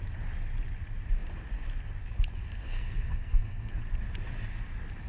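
Wind buffeting the microphone in an uneven low rumble, over the hiss of small waves lapping against a kayak hull.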